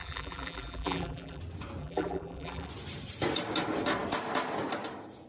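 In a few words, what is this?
knocks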